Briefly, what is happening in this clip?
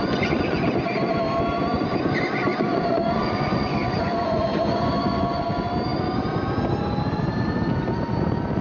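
Electric go-kart's motor whining, its pitch rising and falling as the kart speeds up and slows, over a steady rumble of tyres and chassis.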